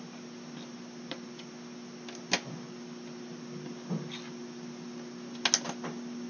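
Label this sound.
LEGO bricks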